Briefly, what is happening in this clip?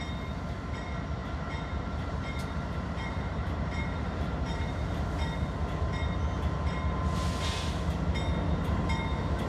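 BNSF manifest freight train rolling past, its wheels rumbling with a steady high wheel squeal.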